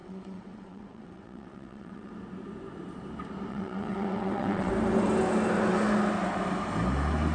大竹村, Dawu Township - Traffic and waves sound
Sound of the waves, Traffic sound
Zoom H2n MS +XY
Dawu Township, Taitung County, Taiwan